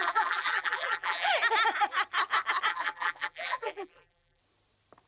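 Boys laughing together in a quick run of ha-ha pulses, stopping about three and a half seconds in; a couple of faint taps follow near the end.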